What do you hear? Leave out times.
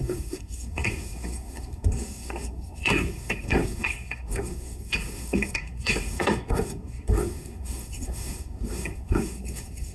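Wooden rolling pin working bread dough on a wooden cutting board.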